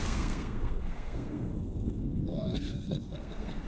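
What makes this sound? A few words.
wind noise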